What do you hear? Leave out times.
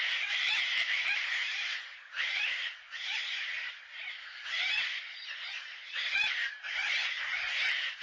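Gang-gang cockatoo calling: a quick run of harsh, rasping, creaky calls, one after another.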